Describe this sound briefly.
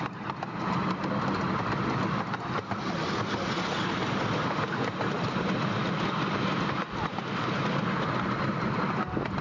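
Miniature railway train running on the track, a steady, loud running noise.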